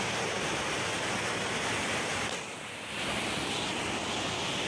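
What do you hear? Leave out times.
Fast mountain creek rushing over rocks through a narrow rock gorge: a steady, even roar of whitewater.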